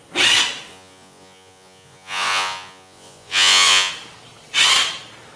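Electric motor of a remote-control toy car whirring in five short spurts as the car drives and stops on a tiled floor.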